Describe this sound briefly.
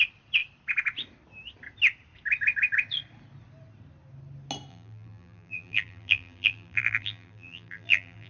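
A bird chirping in quick clusters of short, high chirps, some in runs of three or four.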